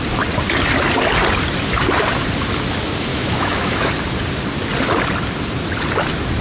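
Small wind-driven waves lapping at a grassy riverbank, with a few short, light splashes in the shallows as a small hooked crucian carp is drawn in to the edge.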